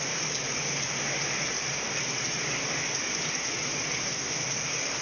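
Heavy rain falling steadily on plants and ground.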